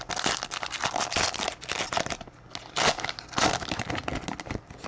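Foil wrapper of a trading card pack crinkling as it is torn open and handled, in a run of rustling bursts for the first couple of seconds, then a few shorter crinkles and flicks.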